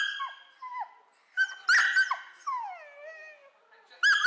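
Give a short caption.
A dog barking in a run of high-pitched yips, about eight in all.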